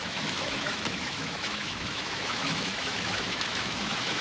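Wind buffeting the microphone over water rushing along the hull of a sailboat under way: a loud, steady rush.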